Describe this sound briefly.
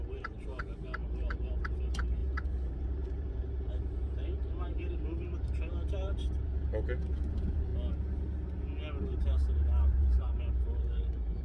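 Steady low drone of a moving semi-truck heard inside its cab, engine and road rumble together.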